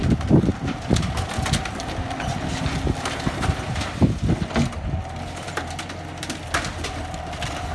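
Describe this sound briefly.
Skid steer loader's engine running steadily while it demolishes a sun room, with repeated cracks and crunches of splintering wood and buckling metal roofing.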